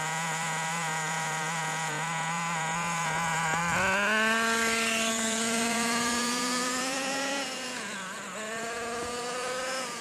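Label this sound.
nitro RC engine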